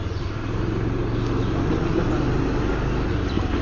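A motor vehicle's engine running steadily, a low, even rumble with no change in pitch.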